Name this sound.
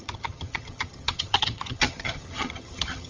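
computer keyboard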